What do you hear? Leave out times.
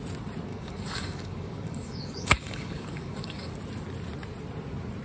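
A knife cutting the dry roots off fresh garlic bulbs, along with the handling of their papery skins: scattered crisp snaps and clicks among short rustles, over steady background noise.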